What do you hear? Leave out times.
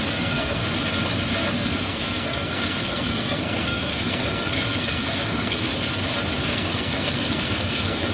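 Ship's engine-room machinery running: a loud, steady mechanical din with a faint steady high whine.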